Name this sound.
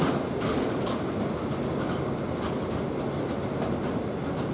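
train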